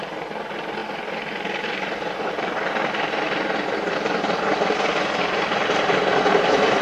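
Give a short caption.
Steam train hauled by BR Standard Class 7 'Britannia' 4-6-2 locomotive 70013 Oliver Cromwell passing with its coaches.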